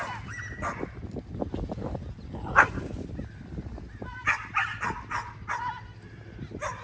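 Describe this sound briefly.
A dog barking and yipping in repeated bursts through the run.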